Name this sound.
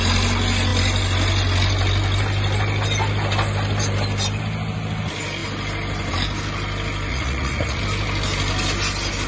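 diesel engine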